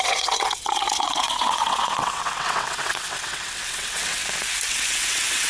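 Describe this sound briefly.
Crackling, hissing effects from a lit bank-vault door display.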